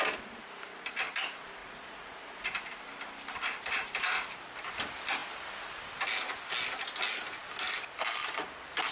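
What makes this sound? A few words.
ratchet wrench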